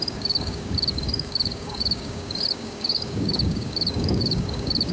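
A cricket chirping steadily, about three short pulsed chirps a second, over a low rumble that swells about three and a half seconds in.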